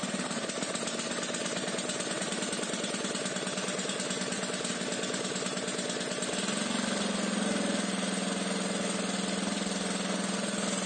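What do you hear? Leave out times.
Honda GX160 single-cylinder engine, freshly rebuilt, running steadily just after a pull start.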